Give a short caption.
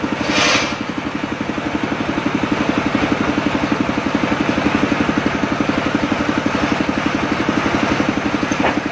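Engine of a homemade circular sawbench running steadily, driving the large blade, while a coconut-wood log is fed through it.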